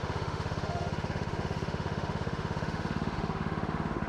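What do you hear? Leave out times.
Motor Sich walk-behind tractor engine running steadily while it pulls a reversible plow through the soil.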